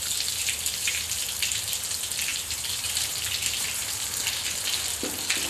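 Water spraying and splattering onto concrete from a motor-driven rig mounted in a wooden frame, as a steady hiss over a low hum.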